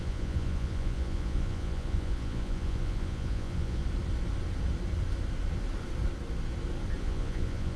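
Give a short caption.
Steady low rumble inside the cockpit of a Boeing 787 taxiing on the ground: the engines and airflow running with the wheels rolling along the taxiway.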